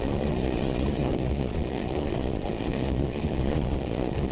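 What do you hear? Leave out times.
Passenger train running steadily along the track, heard from an open carriage window: a continuous rumble of wheels on rail mixed with rushing air.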